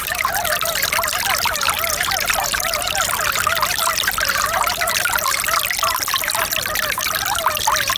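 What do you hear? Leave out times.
Water pouring and trickling steadily, with a continuous bubbling gurgle.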